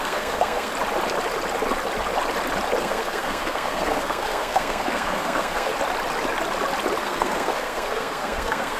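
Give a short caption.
Small creek running steadily: an even rush of flowing water.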